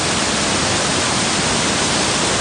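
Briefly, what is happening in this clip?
Steady rush of river water, an even hiss without any rhythm.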